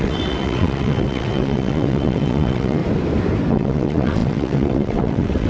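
A city bus in motion, heard from inside: a steady rumble of engine and road noise.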